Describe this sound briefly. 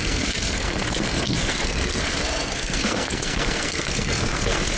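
Mountain bike riding down a dry-leaf-covered dirt singletrack: tyres rolling over leaves and dirt with the bike rattling and giving sharp knocks over roots and stones.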